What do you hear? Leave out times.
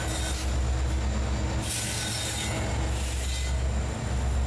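Norfolk Southern diesel freight locomotives (an EMD SD70 leading an SD70ACe and a GE ES40DC) approach and pass close by with a heavy, building engine rumble.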